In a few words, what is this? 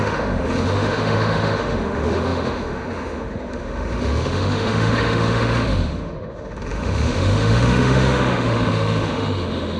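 forklift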